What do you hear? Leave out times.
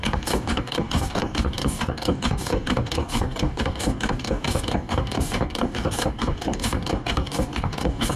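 Wood-Mizer BMT150 band saw blade tooth setter running, a steady, even rhythm of sharp clacking strokes as it indexes the sawmill blade tooth by tooth and presses each one. It is unsetting over-set teeth, bending them back in to close the set down to about 20 thousandths.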